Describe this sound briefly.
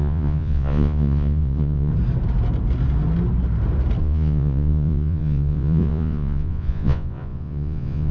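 Ford FG Falcon engine heard from inside the cabin, revving up and down as the driver works the throttle through a slide.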